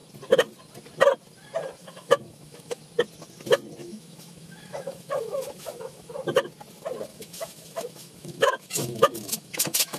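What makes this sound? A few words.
knocking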